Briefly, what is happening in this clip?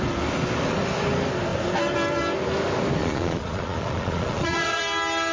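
Trucks passing with their diesel engines running, sounding air horns.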